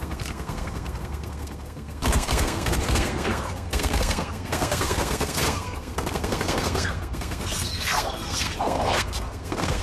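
Rapid automatic rifle fire from several guns at once, breaking out suddenly about two and a half seconds in and going on in dense volleys over a steady low rumble.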